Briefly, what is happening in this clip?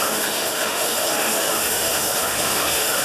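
Showerhead spraying water in a steady stream, running at full flow with its flow restrictor removed to raise the pressure.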